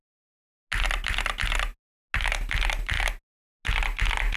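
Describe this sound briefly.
Typing on an Epomaker Mini Panda 64 keyboard fitted with lubed MMD Holy Panda tactile switches, thick PBT ASA-profile keycaps, a tape mod and PE plus packaging foam. It sounds as rapid runs of keystrokes in several separate stretches, with brief silences between them.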